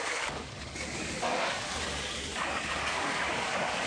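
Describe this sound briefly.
High-pressure washer spraying water onto a truck's body and wheels: a steady hiss of spray that changes abruptly several times between short stretches.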